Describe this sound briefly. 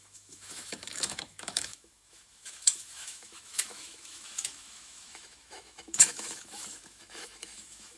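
Brompton folding bike being handled: a run of light clicks, knocks and rustling.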